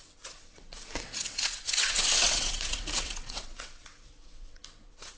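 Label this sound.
card pack wrapper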